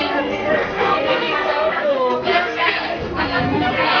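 Several people talking over one another: overlapping chatter of a crowd of passengers in a crowded cable-car cabin.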